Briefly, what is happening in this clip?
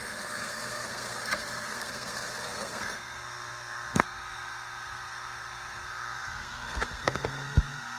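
Jukebox record-changer mechanism of a Rowe Ti-1100 Seville running, its motors whirring steadily while the transfer carries a 45 from the magazine to the turntable.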